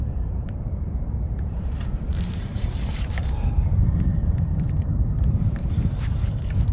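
Fishing rod and reel being worked with the line under tension. There is a burst of scraping and rustling about two and a half seconds in, then a scatter of small clicks, over a steady low wind rumble on the microphone.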